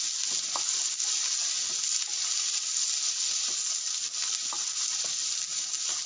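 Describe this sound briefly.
Chopped onion sizzling in hot oil in an aluminium frying pan, with scattered scrapes and taps of a wooden spatula against the pan as it is stirred.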